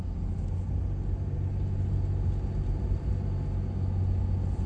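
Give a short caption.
Engine and road noise of a car driving, heard from inside the cabin.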